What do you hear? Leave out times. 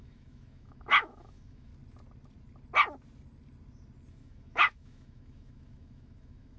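Yorkshire terrier barking.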